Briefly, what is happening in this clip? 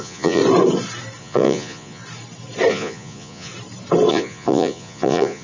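Spatula stirring and scraping a dry, crumbly mixture of ground fried pumpkin bori, onion and spices around a nonstick frying pan.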